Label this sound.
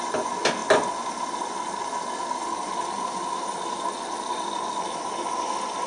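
washing machine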